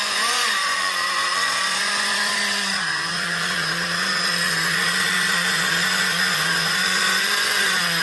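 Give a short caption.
Traxxas Revo 3.3's TRX 3.3 two-stroke nitro engine running with the truck held off the ground, revved in short blips several times.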